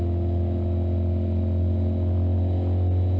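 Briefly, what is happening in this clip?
Citroën 2CV racing car's air-cooled flat-twin engine running hard, heard from inside the car.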